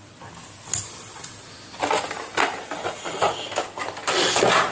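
Handling noise of multimeter test probes and their leads on a workbench: a single sharp click about a second in, then a cluster of clicks and rattling over the last three seconds, loudest near the end.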